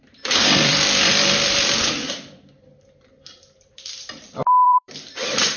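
Cordless impact driver running in two bursts of a couple of seconds each while it loosens the bolts holding the manifold on a Ford 8N tractor engine. A short, clear beep sounds just before the second burst.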